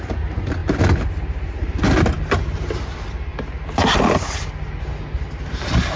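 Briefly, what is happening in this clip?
Plastic storage containers and food packages being lifted out, moved and set down: scattered knocks, clatters and rustles.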